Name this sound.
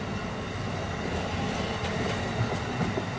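train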